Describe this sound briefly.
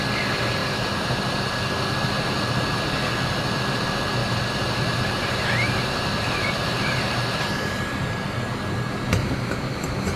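Hot air rework station blowing steadily with a faint high whine while reflowing solder under a replacement MOSFET on an ESC board.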